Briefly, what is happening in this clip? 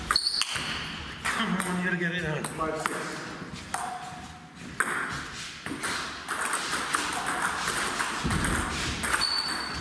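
Table tennis rallies: the ball clicking off the bats and bouncing on the JOOLA table in quick back-and-forth runs, with short pauses between points.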